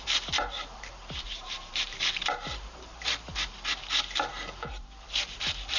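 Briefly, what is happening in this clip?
White cabbage being finely shredded with a wide-bladed kitchen knife on a wooden cutting board.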